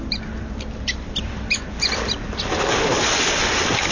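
Small birds chirping: about six short high chirps spread over the first two and a half seconds, then a rustling noise that swells over the last second and a half.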